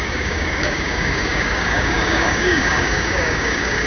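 Steady outdoor street background: a low, constant hum of a vehicle engine and traffic, with faint distant voices.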